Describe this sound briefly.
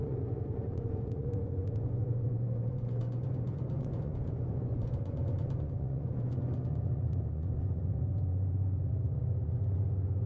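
Nissan Diesel JP (KL-JP252NAN) city bus's diesel engine heard from inside the cabin, rising in pitch as the bus pulls away.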